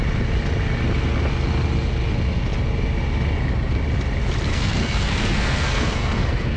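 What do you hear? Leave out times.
Side-by-side UTV engine running steadily under way, heard from aboard the machine: a constant low drone with a faint steady high whine.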